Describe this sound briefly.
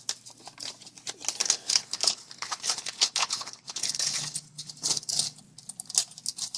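Clear plastic parts bag crinkling and rustling in the hands as new parts are taken out of it, in irregular bursts.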